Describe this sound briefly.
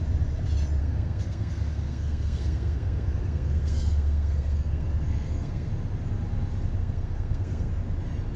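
Diesel-hauled freight train rolling across a steel trestle.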